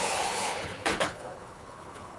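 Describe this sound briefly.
Packaging being unwrapped from a dumbwaiter rail section.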